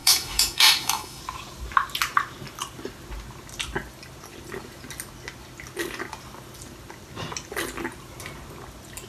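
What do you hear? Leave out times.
A person drinking cola from a can, with soft gulping and swallowing sounds.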